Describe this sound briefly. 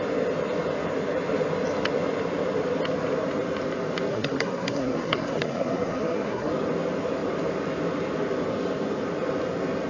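Steady rushing noise of a forge running, with a few light clicks.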